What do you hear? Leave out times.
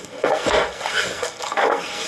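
A short blade slitting packing tape and cardboard on a shipping box, with scattered sharp clicks and knocks and scraping, rustling stretches as the flaps are cut and pulled open.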